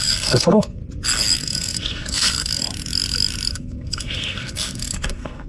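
Spinning reel (Daido Spectre PS 4000) being worked during the fight with a freshly hooked fish: a steady gear-and-line whirr.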